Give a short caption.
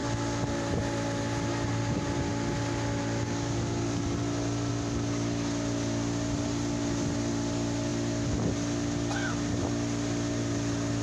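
Pontoon boat's engine running steadily at cruising speed, a constant hum with water churning in its wake.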